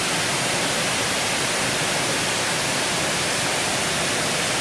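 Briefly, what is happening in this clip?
Steady rush of a waterfall, an even hiss of falling water.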